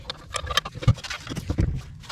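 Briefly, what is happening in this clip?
Irregular knocks, clicks and light scrapes of a gloved hand handling the wooden pedal of a treadle hammer and its metal hinge.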